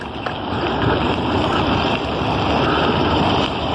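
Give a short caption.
Wind rushing over the microphone during a bicycle ride, a steady noisy rush with a few small clicks and knocks from the bike.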